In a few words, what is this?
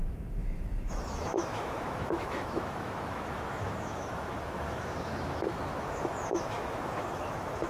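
wooden plank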